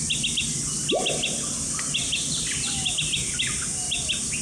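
Wild birds chirping: short high notes in quick groups of two or three, repeated throughout over a steady high hiss, with a short rising whoosh about a second in.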